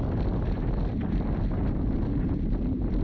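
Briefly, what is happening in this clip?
Heavy wind rumble on the microphone of a moving mountain bike, with frequent short knocks and rattles from the bike rolling over rough ground.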